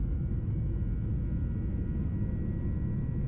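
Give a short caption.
Boeing 737-800 cabin noise from a window seat beside its CFM56-7B engine while the airliner taxis: a steady low rumble with several faint steady high tones from the engine.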